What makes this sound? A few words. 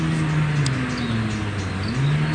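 machine hum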